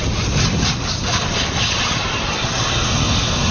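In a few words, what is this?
water spray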